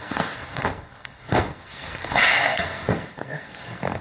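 Joint cracks from a chiropractic toe and foot adjustment: one sharp pop about one and a half seconds in, the loudest sound, among several smaller clicks, followed by a short breathy sound.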